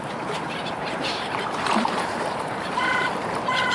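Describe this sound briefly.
Black-headed gulls in a flock giving short, harsh calls in quick runs of several at a time, over steady waterside background noise.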